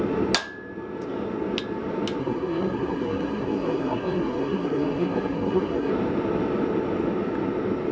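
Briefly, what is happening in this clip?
Blacksmith's hand hammer striking a red-hot coil-spring steel bar on the anvil: about ten blows at irregular intervals, with a long pause early on and pairs of quick blows later, each with a short metallic ring. A steady rushing noise runs underneath.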